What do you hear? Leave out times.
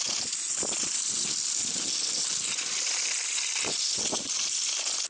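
Sped-up shovel digging in soil: a fast, dense run of scrapes and knocks, cutting out suddenly a few times.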